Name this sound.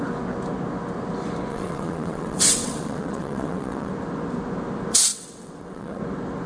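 CNC mill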